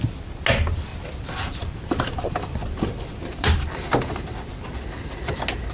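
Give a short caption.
Plastic engine air box and new air filter being handled and the lid refitted.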